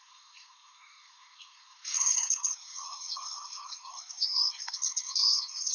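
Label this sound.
weaver birds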